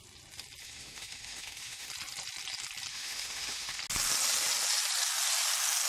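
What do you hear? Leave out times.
Hot fat sizzling in a non-stick frying pan.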